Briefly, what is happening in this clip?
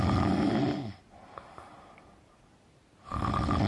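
A man snoring in his sleep.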